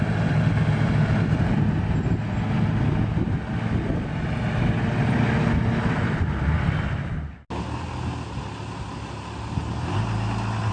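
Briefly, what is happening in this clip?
Hummer H1 engine running under load as the truck crawls up a steep rock ledge.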